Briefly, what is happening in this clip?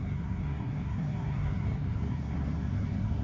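Kubota BX2660 sub-compact tractor's three-cylinder diesel engine running steadily under throttle as the tractor drives over gravel.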